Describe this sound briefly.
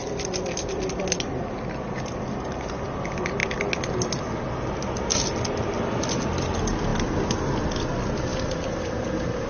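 Cats crunching dry kibble.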